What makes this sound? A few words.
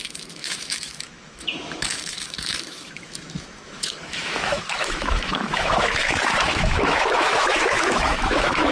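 water splashing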